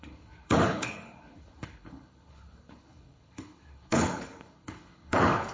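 Meat cleaver chopping pig trotters on a thick round wooden chopping block: three heavy strokes, one about half a second in and two near the end, with a few lighter knocks between.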